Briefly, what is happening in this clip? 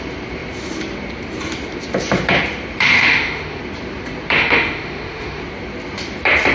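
Irregular sharp clinks and knocks, a dozen or more, each with a short ring: hard household items such as dishes, cups or utensils being handled and set down.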